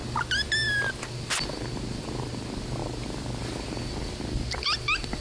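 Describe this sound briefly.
Kitten purring, a steady low pulsing hum close to the microphone.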